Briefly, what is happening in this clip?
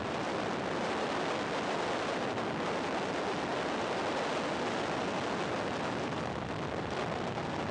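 Freefall wind rushing over the camera microphone, a loud, steady rush of air with no voices.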